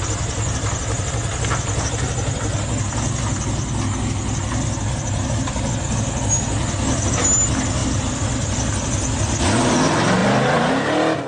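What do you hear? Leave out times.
NASCAR-style #48 stock car's V8 idling with a loud deep rumble.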